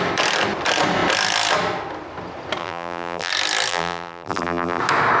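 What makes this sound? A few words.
power drill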